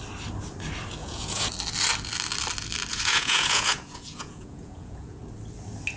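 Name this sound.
pouring liquid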